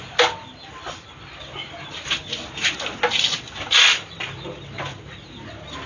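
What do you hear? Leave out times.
Chickens clucking, over a low steady background. A few short sharp clicks and knocks come through.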